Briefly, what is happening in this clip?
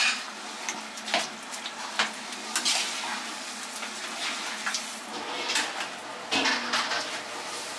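Ground pork frying in chili oil in a large wok, a steady dense sizzle with a low rumble underneath, while the chili-pork topping for Taiwan ramen cooks.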